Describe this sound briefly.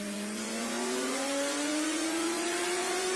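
2020 BMW S 1000 XR's inline-four engine making a full-throttle power run on a chassis dyno.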